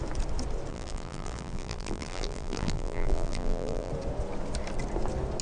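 Footsteps on a wooden boardwalk: the claws of two Korean Jindo dogs ticking and pattering irregularly on the boards as they trot on leash, with a person's steps alongside, over a steady low rumble.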